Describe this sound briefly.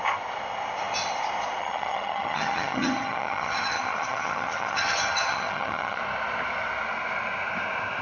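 Gauge 0 model diesel shunting locomotive running with a boxcar: a steady hum.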